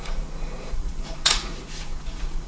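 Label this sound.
computer mouse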